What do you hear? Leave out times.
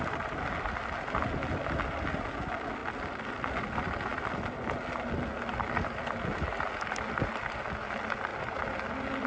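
Electric bike riding over a gravel forest road: tyres rolling and crunching on gravel with scattered small clicks of stones, and wind rumbling on the microphone.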